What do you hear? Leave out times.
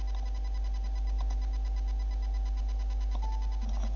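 Steady low electrical hum with several faint constant whining tones, the background noise of a computer recording setup.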